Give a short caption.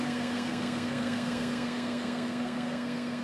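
A John Deere 5830 self-propelled forage harvester chopping corn at work, its engine and chopper running under load as it blows silage into a truck: a loud, steady drone with a strong constant hum.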